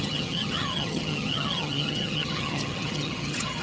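Outdoor river-bank ambience: a steady low rush of wind and water, with birds calling over it, a wavering high trill for the first two seconds or so and short falling whistles about once a second.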